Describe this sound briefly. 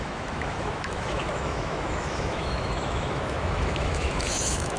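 Shallow creek current flowing and rippling steadily close to the microphone.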